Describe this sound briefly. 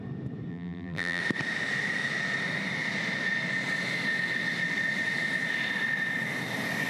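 Fighter jets' engines on the runway.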